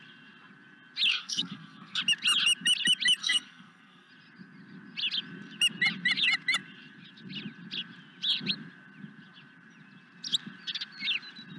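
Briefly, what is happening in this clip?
Osprey calling: short, sharp, high whistled chirps.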